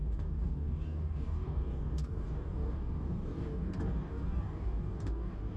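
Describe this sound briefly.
A 1944 SW6-class tram running along its track, heard from the cab: a steady low rumble of motors and wheels on the rails, with scattered clicks.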